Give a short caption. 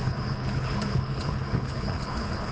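Jet airliner engines heard from inside the cabin while taxiing: a steady rumble and whine, with a couple of engine tones rising slowly as power changes.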